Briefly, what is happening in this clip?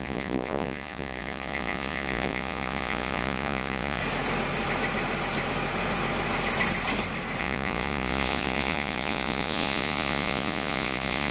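Detroit Diesel 12.7 L inline-six turbo diesel of a 1995 Freightliner FLD semi truck idling, its engine speed shifting a few times.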